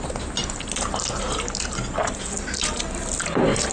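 Eating by hand: fingers mixing rice with mashed bhorta and mouths chewing, a run of small wet clicks and ticks. A single louder knock about three and a half seconds in.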